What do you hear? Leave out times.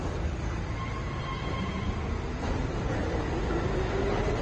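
New York City Subway train running in the station, with steady rumbling wheel and rail noise.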